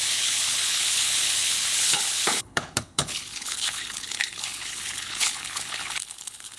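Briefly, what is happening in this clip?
Bacon, cabbage and broccoli sizzling as they stir-fry in a pan, stirred with a wooden spatula, with small clicks of the spatula against the pan.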